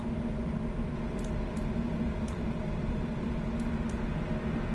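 Steady low background hum with a few faint, short clicks, typical of a computer mouse being clicked.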